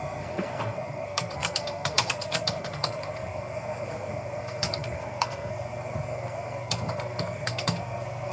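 Computer keyboard being typed on in three short bursts of rapid key clicks, over a steady background hum.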